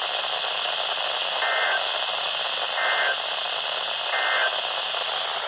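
NOAA Weather Radio heard through a Midland emergency radio's speaker: a steady static hiss, broken by three short data bursts about 1.4 seconds apart. These are the Emergency Alert System end-of-message codes closing a severe thunderstorm warning. Another burst begins right at the end.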